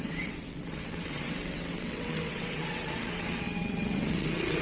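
A motor vehicle engine running off-picture, getting gradually louder toward the end as it comes closer.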